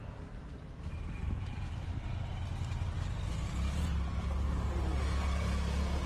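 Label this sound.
vehicle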